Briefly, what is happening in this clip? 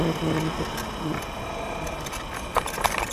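Electric scooter riding.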